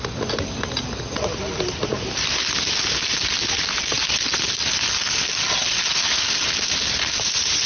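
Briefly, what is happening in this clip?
Strips of fatty pork sizzling on a ridged grill pan over a rocket stove fire.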